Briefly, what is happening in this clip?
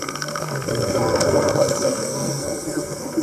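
Underwater sound of a scuba diver breathing through a regulator.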